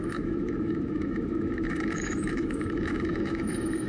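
Steady rush of wind on the microphone and tyre noise from a bicycle rolling along asphalt, with small rattling clicks scattered through it.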